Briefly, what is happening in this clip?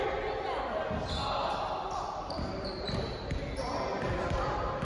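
Basketball bouncing on a hardwood gym floor during play, with players' voices and calls echoing through a large gym hall.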